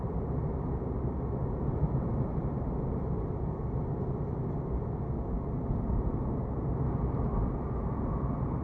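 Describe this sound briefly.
Steady engine hum and tyre-on-road noise inside a moving car's cabin at around 30 mph.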